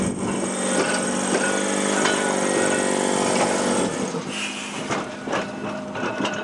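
Blackpool heritage tram moving slowly through the depot: a steady mechanical hum that drops lower and quieter about four seconds in, with many short clicks and knocks of wheels over rail joints.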